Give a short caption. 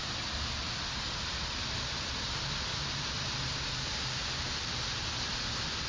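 Steady rush of water cascading down the walls of the 9/11 Memorial's reflecting pool.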